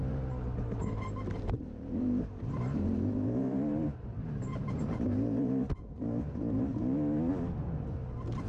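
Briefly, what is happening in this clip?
Dirt bike engine revving up and falling back over and over as the throttle is worked along a trail.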